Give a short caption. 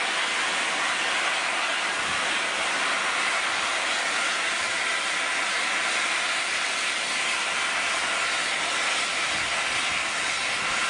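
Steam locomotive 35028 Clan Line, a rebuilt Bulleid Merchant Navy class Pacific, standing still with steam escaping in a steady loud hiss.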